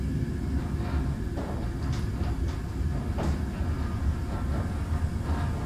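Train running along the rails, heard from on board: a steady low rumble with a few faint clicks from the wheels about one and a half to three seconds in.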